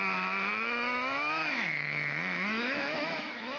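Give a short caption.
Small two-stroke nitro glow engine of a 2WD R/C truck, heard close up and revving up and down several times with a buzzing note.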